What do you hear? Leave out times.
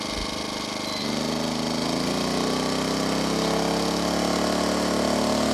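Firman W2000i inverter generator's engine running slowly at light load.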